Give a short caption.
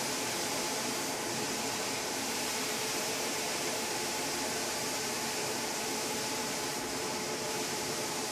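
Carpet steam-cleaning (hot water extraction) machine running, its vacuum sucking through the hose and floor wand as the wand is worked over the carpet: a steady rushing hiss with a steady hum under it.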